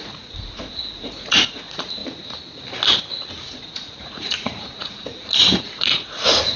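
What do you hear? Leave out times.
Eating sounds: mouth chewing and smacking.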